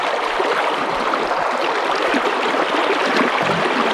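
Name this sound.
river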